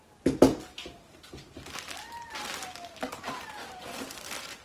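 A single thump about half a second in as a gel ice pack is set down. This is followed by the crinkling and rustling of the plastic-wrapped insulated liner as hands dig into the delivery box.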